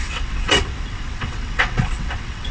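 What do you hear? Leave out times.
Small plastic clicks and taps as a plastic switch linkage is pushed and fiddled into place on a Philips D8254 radio cassette player's circuit board.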